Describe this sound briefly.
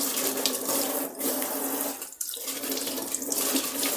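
Kitchen sink tap running.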